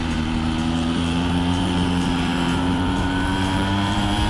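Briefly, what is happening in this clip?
Gas pocket bike's small engine running hard.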